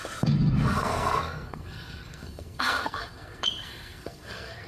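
A heavy dumbbell set down on the gym floor: one dull thump about half a second in, the loudest sound, with a few quieter noises after it.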